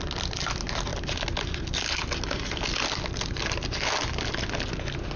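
Foil wrapping on trading-card packs crinkling as it is handled, in a series of rustling bursts, loudest about one and a half, two and a half and three and a half seconds in.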